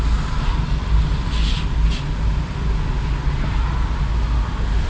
highway, next exit düren, traffic jam - highway A4, next exit düren
verkehrsgeräusche auf der A4 im nachmittags stau vor der ausfahrt düren
soundmap nrw: social ambiences/ listen to the people - in & outdoor nearfield